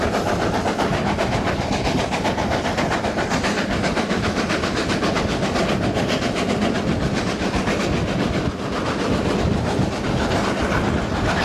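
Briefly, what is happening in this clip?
Two GWR Castle class 4-6-0 steam locomotives double-heading a train up a steep gradient, heard from an open carriage window: their exhausts working hard under the steady clatter of the carriage wheels on the rails.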